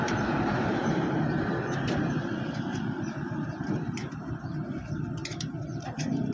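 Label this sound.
backhoe engine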